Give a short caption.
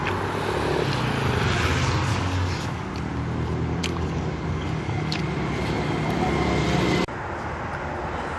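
Street traffic passing: car engines and tyre noise.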